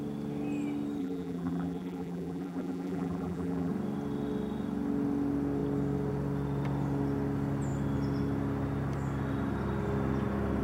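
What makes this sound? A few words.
engine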